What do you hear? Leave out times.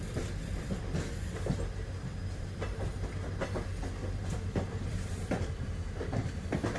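Passenger train wheels rolling over the track, heard from aboard the moving train: a rapid, irregular clickety-clack of wheels over rail joints and points over a steady low rumble.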